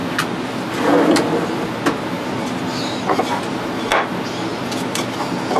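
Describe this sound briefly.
Hidden drawer and its magnet-held molding cover being handled: faint wooden sliding and rubbing.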